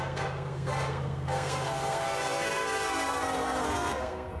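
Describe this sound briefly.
Diesel freight locomotive air horns sounding a series of blasts: several horn chords, short and long, cut one after another, over the low rumble of locomotive engines and rolling train.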